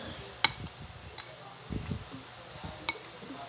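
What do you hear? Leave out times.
Metal spoon clinking against a ceramic cereal bowl.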